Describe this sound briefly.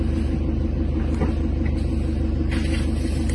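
Steady low rumble of a vehicle engine idling, with a few sharp cracks scattered through it as two fighting elephants break branches in a tree.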